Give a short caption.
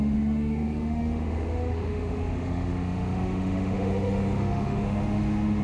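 1997 Chevrolet Camaro's 3.8-litre V6, heard from inside the cabin, accelerating hard.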